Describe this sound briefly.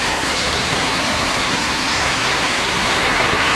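Steady rushing noise of a car driving along water-covered streets, tyres running through standing water.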